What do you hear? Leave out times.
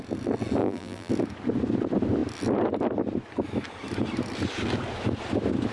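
Indistinct voices talking in short bursts, with wind on the microphone and a faint steady low hum.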